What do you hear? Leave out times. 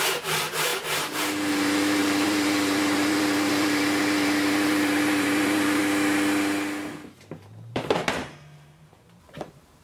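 A handsaw cutting wood in quick even strokes.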